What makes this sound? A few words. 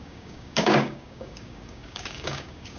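plastic packaging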